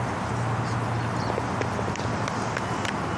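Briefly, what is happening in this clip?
Steady outdoor ambience with a low hum.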